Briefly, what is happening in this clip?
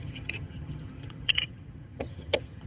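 Footsteps crunching on loose pebble gravel, with scattered irregular clicks of stones knocking together over a steady low rumble.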